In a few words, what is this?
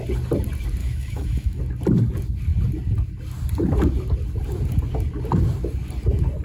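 boat hull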